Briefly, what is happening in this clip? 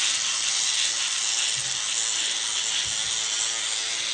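SkinPen microneedling pen's small motor buzzing steadily as the needle cartridge is run over the skin.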